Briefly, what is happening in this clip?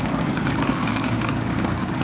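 Small plastic wheels of a child's ride-on twist car rolling over rough pavement: a steady low rumble, with a few faint ticks.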